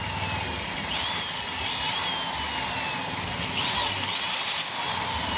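Electric drill with an 8 mm bit running steadily as it bores out the stripped threads of a bolt hole in a motorcycle's cast aluminium cylinder head, ready for a thread insert.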